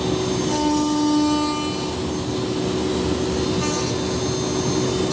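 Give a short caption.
CNC router milling a wooden block with an end mill.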